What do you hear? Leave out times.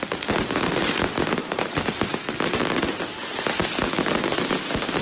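Fireworks going off close by: ground fountains and aerial bursts crackling and popping in a dense, unbroken stream of small bangs.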